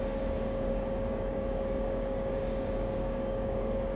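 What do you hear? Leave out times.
Steady hum with a constant mid-pitched whine over a flat hiss, unchanging throughout.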